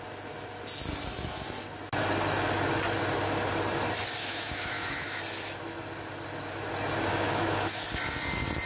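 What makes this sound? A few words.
disc sander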